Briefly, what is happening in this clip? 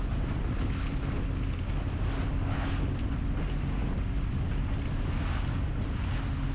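Mercury outboard engine running at a steady hum as the boat moves under way, with heavy wind buffeting the microphone and water splashing and rushing along the hull and wake in repeated surges.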